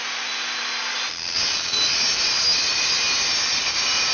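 Benchtop table saw running and cutting through marine board. It runs with a steady motor hum, then from about a second in the blade bites and a loud, even hiss of the cut holds until it starts to fall away at the very end.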